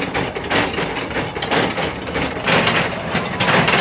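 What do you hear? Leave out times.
Motor-driven stamp mill's pestles pounding red chili pepper in mortar pits, a fast, continuous, rhythmic clattering thud that sounds like a train running.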